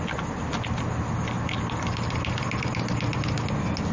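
Light, irregular clicks and ticks of a thin stirring stick tapping and scraping against the sides and bottom of a small plastic cup while mixing liquid silicone, coming more often in the second half.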